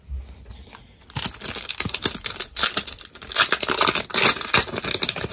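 Plastic wrapper of a trading-card cello pack being torn open and crinkled by hand: a dense crackling that starts about one and a half seconds in and carries on.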